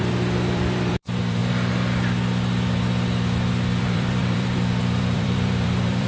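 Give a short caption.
Aquarium air pumps and filter running: a steady, low electrical hum over a faint even hiss.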